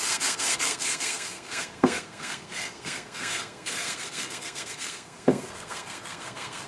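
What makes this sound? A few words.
cloth rubbing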